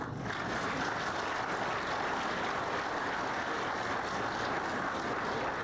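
Audience applauding, a dense steady clapping that starts as the joke lands and holds for several seconds.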